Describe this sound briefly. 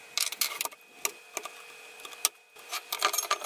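Utility knife cutting through thin 1 mm tabs of soft aluminium alloy to free CNC-milled parts from the sheet.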